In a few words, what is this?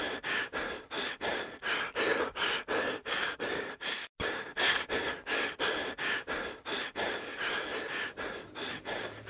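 breathing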